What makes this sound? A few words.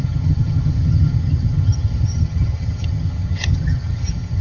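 clicks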